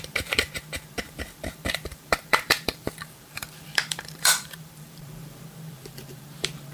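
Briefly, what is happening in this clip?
Plastic eyeshadow compact being handled and its pressed powder scraped and crumbled out with a stick: scattered light scratching and tapping, broken by several sharp plastic clicks.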